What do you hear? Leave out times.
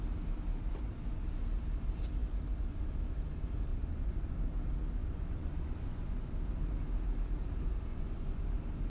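Steady low rumble of road and engine noise inside the cabin of a 2010 Chevrolet Captiva 2.0 VCDi diesel while it cruises.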